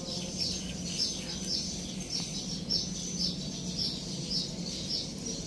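A bird chirping over and over, short high chirps evenly spaced about twice a second, over a faint steady low hum.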